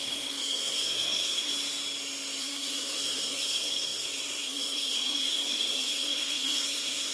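Electric hand mixer running steadily at one speed, its twin beaters churning thick cake batter, with a constant high whine over a motor hum. Right at the end it is switched off and the whine sags in pitch as it stops.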